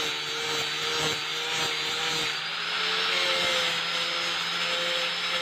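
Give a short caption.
Electric angle grinder running continuously with a high, steady motor whine while its disc grinds a flat piece of wood.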